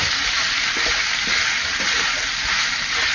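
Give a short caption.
Boiled beef tripe sizzling in oil and tomato paste in a frying pan while it is stirred with a spoon, which knocks lightly against the pan now and then.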